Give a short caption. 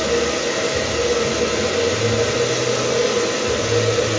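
Handheld electric hair dryer running steadily, a constant rush of air with a steady whine, blowing through a Japanese Spitz's thick white coat, with uneven low buffeting of the air coming and going.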